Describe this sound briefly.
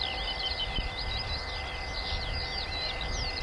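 Many small birds chirping and singing throughout, over a steady mechanical hum with constant whining tones and a low rumble. A few short knocks stand out.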